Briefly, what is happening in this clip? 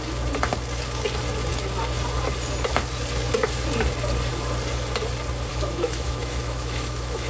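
Ground pork and chopped bottle gourd sizzling in a non-stick frying pan, stirred with a wooden spatula that gives scattered light clicks and scrapes against the pan, over a steady low hum.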